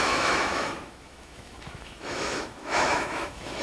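A woman breathing hard during exercise: four noisy breaths, the first the longest, then three shorter ones from about two seconds in.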